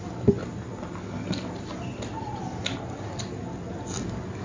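Close-miked eating sounds: a person licking food off her fingers and chewing, giving a series of short wet mouth clicks and smacks, with a soft low thump about half a second in.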